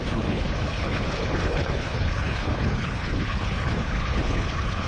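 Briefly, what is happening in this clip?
David Brown 770 tractor's 2.4-litre three-cylinder diesel engine running steadily at a constant note, heard close up.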